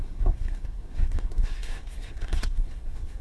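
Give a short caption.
Glossy pages of a thick photo book being turned by hand.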